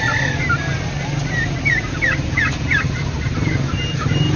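Caged poultry chirping and peeping: many short, quick calls, busiest in the middle, over a steady low hum.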